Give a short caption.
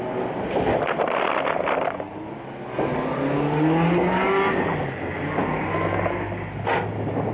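A heavy cabinet being shoved across a pickup bed over scrap wood.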